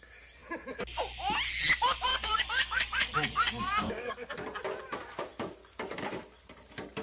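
High-pitched laughter, a rapid run of rising giggling cries from about a second in until about four seconds in, then fading to fainter scattered sounds.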